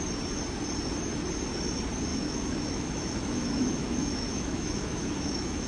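Crickets chirping outdoors at night, a faint, steady pulsing trill, over a low background rumble.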